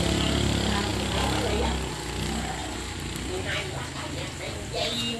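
A motor vehicle's engine running low and steady, fading out about one and a half seconds in, with faint voices in the background afterwards.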